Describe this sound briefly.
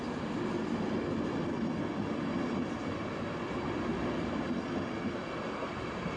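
Passenger coaches rolling past on the track, their wheels running steadily on the rails.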